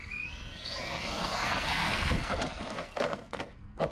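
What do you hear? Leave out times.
Redcat Camo TT Pro RC trophy truck running on a dirt track: its brushless electric motor whines up in pitch with each burst of throttle, over tyre and dirt noise.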